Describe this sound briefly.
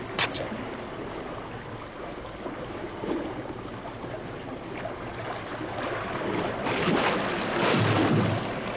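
Sea water rushing and splashing around an open wooden whaleboat, with wind on the microphone and a few louder splashes.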